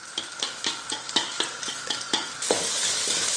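Beaten eggs frying in oil in a steel karahi, with a metal spoon scraping and tapping the pan about three times a second. About two and a half seconds in, this gives way to a louder, even sizzle as the scrambled eggs are stirred with a wooden spatula.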